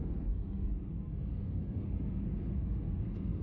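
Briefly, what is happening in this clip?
Cabin noise inside an Airbus A320 rolling on the runway or taxiway just after landing: a steady low rumble of the engines and the rolling airframe.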